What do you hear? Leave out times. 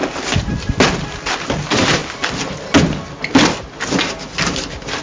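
Cardboard of a large bicycle shipping box being pulled apart and folded back by hand.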